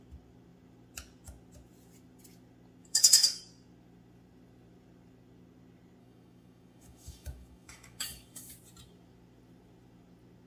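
Metal whisk and spoon clinking and scraping against stainless steel mixing bowls while bath bomb mixture is worked: a few light clicks, one louder clatter about three seconds in, and a run of clinks near the end.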